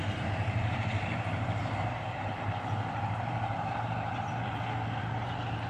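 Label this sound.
train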